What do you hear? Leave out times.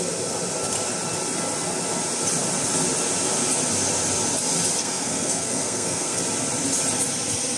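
Automatic toilet-paper and kitchen-towel roll wrapping machine running, a steady mechanical noise of its conveyors and drives with a high hiss over it.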